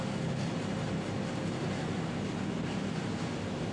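Steady low hum with a light hiss, unchanging throughout: background room noise with no distinct strokes.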